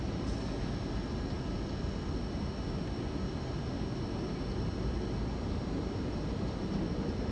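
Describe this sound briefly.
New York City subway train heard from inside the front car, a steady rumble of steel wheels on rail as it runs along a station platform.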